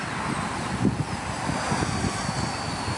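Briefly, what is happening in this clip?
Parrot Bebop quadcopter drone in flight: a steady whine from its propellers, with gusts of wind rumbling on the microphone.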